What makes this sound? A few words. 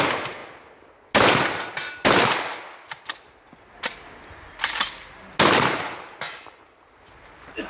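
gunshot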